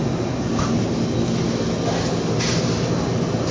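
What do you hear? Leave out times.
Steady indoor hum and rushing noise, with a few brief rustles from the phone being handled.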